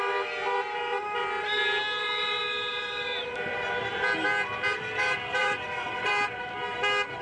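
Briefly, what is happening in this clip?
Many car horns honking together in protest in a traffic jam: several long held notes overlapping.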